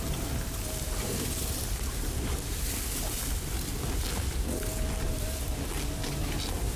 cows chewing grass in Vorumaa